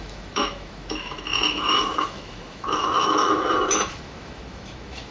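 Steel parts of a bearing-drawing tool (washers, tubing and threaded bar) clinking and scraping against each other and the wheel hub as they are fitted: two sharp clicks, two stretches of scraping with a thin metallic ring, and a clink about three and a half seconds in.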